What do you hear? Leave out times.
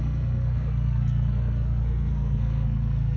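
Diesel engines of dump trucks and a small Komatsu bulldozer running at work, their pitch rising and falling as the machines move and the truck beds tip.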